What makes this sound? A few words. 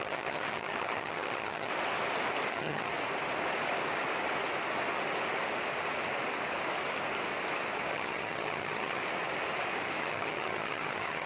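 rain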